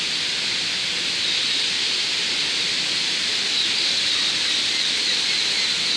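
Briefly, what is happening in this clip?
Steady outdoor background hiss.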